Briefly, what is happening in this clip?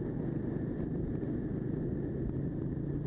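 Mash Cafe 400 single-cylinder motorcycle engine running while being ridden, heard from the rider's position. The engine note steps up and down several times as the rider shifts and changes speed.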